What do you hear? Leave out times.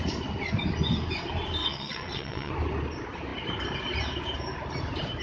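Road traffic crossing a railway level crossing: trucks, cars and motorcycles running over the rails.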